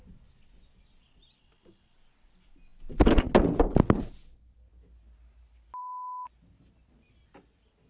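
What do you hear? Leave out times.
A GoPro camera falling, clattering against the metal seed trailer and landing in the rice seed.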